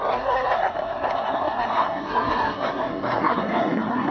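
Jet aircraft flying a display pass overhead: its engine noise is a steady rush.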